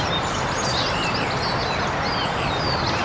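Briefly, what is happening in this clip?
Songbirds singing in short, twittering phrases that come in several loose bouts, over a steady outdoor background hiss.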